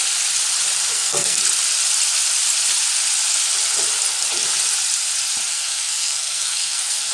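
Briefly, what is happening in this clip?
Potato chips deep-frying in hot oil, a steady sizzle that slowly thins out, with a few light clicks of metal tongs in the pan as chips are lifted out.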